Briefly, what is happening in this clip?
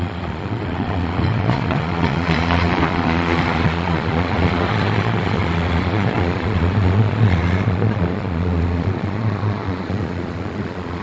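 Street traffic at a city intersection.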